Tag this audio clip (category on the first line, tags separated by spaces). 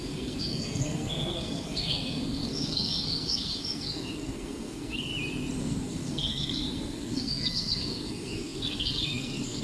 Soundscapes > Nature
Dendrophone field-recording modified-soundscape soundscape alice-holt-forest raspberry-pi artistic-intervention weather-data phenological-recording natural-soundscape sound-installation data-to-sound nature